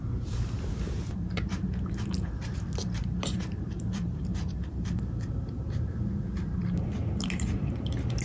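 Someone chewing a crisp breaded croquette close up, with scattered crunches and small clicks of wooden chopsticks against a cup of instant noodles. Near the end a plastic seasoning packet crinkles as it is squeezed out, over a steady low room hum.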